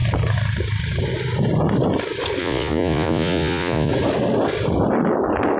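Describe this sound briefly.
Engine of a moving road vehicle running steadily with wind and road noise.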